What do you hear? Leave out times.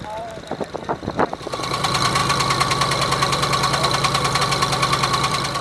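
Rail speeder pulling an open passenger car along the track, wheels knocking and clattering.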